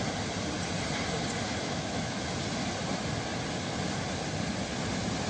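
A tall waterfall's falling water, heard as a steady, even rush.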